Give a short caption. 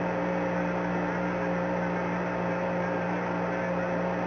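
Steady hiss and hum of the Apollo 11 radio downlink from the Moon, an open channel with no voice. Several steady tones sit under the static.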